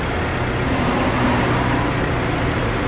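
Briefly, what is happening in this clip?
Road traffic.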